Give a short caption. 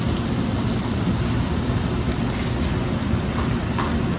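Spicy stir-fried pork (jeyuk bokkeum) sizzling steadily on a cast-iron griddle kept hot over a tabletop burner.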